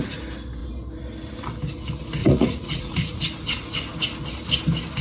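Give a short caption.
Beer batter being stirred briskly with a utensil in a stainless steel bowl.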